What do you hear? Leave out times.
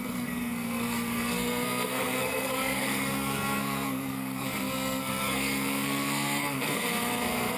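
Osella PA9/90 sports-prototype race car's engine heard from its open cockpit while racing.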